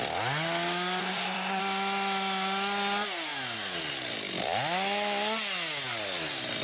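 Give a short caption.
Two-stroke chainsaw felling a small tree, cutting through the trunk near the base.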